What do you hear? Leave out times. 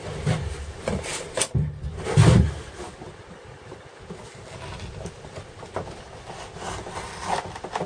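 A knife blade drawn through thick vegetable-tanned leather along a metal ruler: faint scraping and rubbing, with the ruler and hide shifted on the cutting mat and a few soft knocks.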